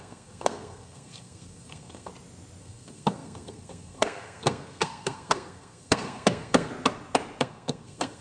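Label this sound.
plastic trim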